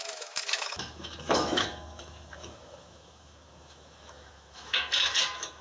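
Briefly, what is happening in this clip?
Intermittent metallic clicks and clinks as a brake caliper is fitted back over new pads and rotor and its bolts are started.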